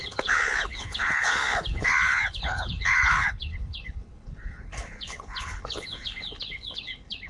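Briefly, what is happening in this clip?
House crows cawing.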